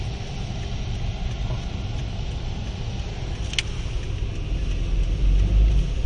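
Car running along a narrow road, heard from inside the cabin: a steady low engine and road rumble that swells for a couple of seconds past the middle, with a single sharp click about halfway through.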